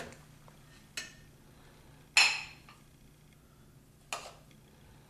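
Metal utensil clinking against a stainless steel pot while mashed potatoes are scooped out: four separate clinks, the third the loudest and ringing briefly.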